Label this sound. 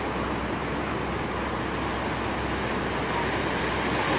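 surf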